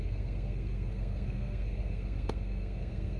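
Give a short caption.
A steady low engine drone from a motor idling unchanged throughout, with a few faint single clicks of metal tools.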